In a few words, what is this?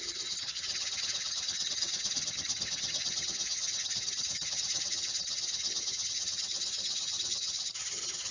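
sandpaper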